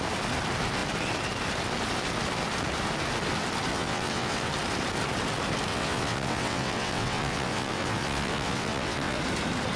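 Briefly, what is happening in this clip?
Super heavy rain pouring down, a steady, dense hiss.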